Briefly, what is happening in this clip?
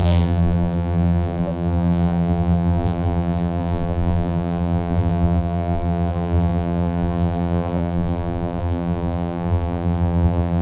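Car engine and road noise heard from inside the cabin while driving: a steady low hum with no break.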